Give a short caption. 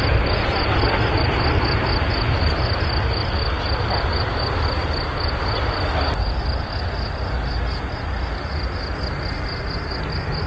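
Jet engines of an easyJet Airbus A320-family airliner on its takeoff roll: a loud, even roar that slowly fades as the aircraft moves away down the runway.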